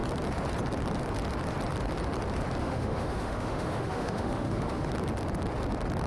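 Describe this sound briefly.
Off-road motorcycle riding fast on a sandy track, its engine mostly buried under heavy wind buffeting on the microphone.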